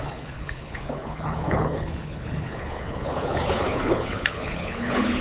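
Beach ambience: a steady noise of wind and surf with a faint low drone underneath and a few light clicks.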